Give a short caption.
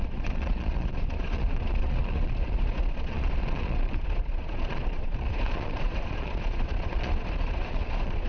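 Taxi driving through heavy rain, heard from inside the cabin: a steady rumble of engine and tyres on the wet road, with rain pelting the roof and windscreen.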